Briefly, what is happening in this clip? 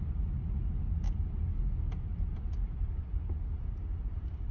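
Road noise inside a moving car's cabin: a steady low rumble of tyres and engine.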